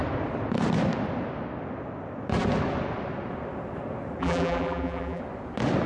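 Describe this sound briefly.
Aerial firework shells bursting in the night sky.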